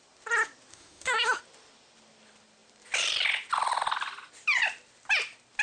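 An animal calling over and over: about ten short, high-pitched calls, several falling in pitch, with a longer, harsher call about three seconds in.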